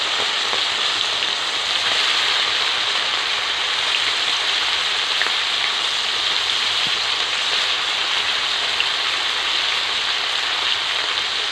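Raw salted prawns sizzling in hot oil in a kadai: a steady frying hiss with a few small pops and spatters as they shallow-fry.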